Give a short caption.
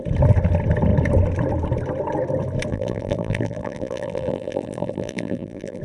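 Scuba diver breathing through a regulator underwater.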